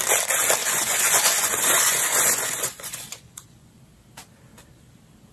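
Thin paper wrapping crinkling and rustling as it is pulled off a small plastic toy piece, stopping about three seconds in; a few faint clicks follow.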